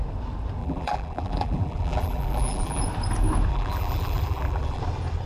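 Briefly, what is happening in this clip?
Hands prying an old plastic marker light off a motorhome's rear body panel.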